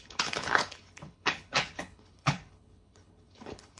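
A tarot deck being shuffled by hand: a run of papery rustling in the first second, then a few single short card slaps.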